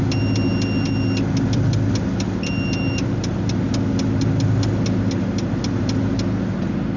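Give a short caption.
Terex 160-2 mobile crane's diesel engine running steadily, heard from the operator's cab, swelling and easing as the crane is worked. A warning beeper in the cab sounds short runs of high beeps several times.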